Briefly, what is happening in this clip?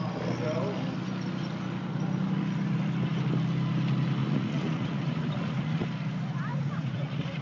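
Engines of vintage military vehicles driving slowly past one after another on grass.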